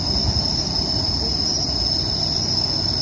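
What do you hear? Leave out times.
Crickets trilling in a steady, unbroken high-pitched drone.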